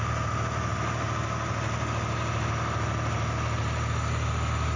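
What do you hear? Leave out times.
Heavy diesel engine running steadily at idle, a low even drone with a thin steady whine above it.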